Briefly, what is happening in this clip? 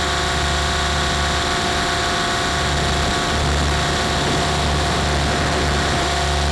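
Electric Compass 6HV RC helicopter in flight, heard from a camera on its frame: a steady motor-and-gear whine over the rotor's deep throbbing rumble, which swells and fades as the helicopter manoeuvres.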